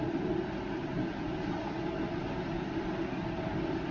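Large pot of pork-bone and bamboo-shoot soup simmering at a boil: a steady rumbling noise with a faint low hum.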